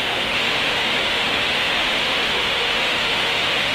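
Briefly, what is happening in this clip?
Maize flour mill machinery running: a loud, steady roar and hiss with no change or break, its hiss strongest in the upper middle range.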